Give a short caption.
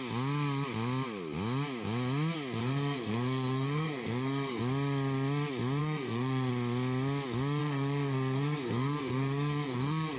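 Stihl MS 382 two-stroke chainsaw cutting into a mahogany trunk at full throttle.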